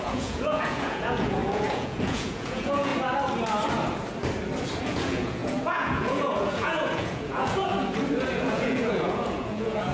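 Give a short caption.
Voices calling out and talking, echoing in a large hall, with scattered short thuds of gloved punches landing and boxers' feet on the ring canvas.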